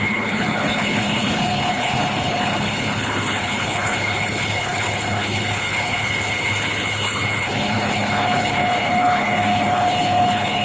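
Fire engine's motor running steadily: a constant mechanical hum with a steady higher whine, the low hum shifting slightly about seven seconds in.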